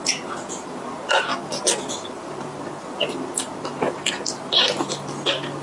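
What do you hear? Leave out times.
Close-up eating sounds of soft cream cake: irregular wet mouth clicks and smacks while chewing, and a spoon scraping and tapping in a cardboard tray.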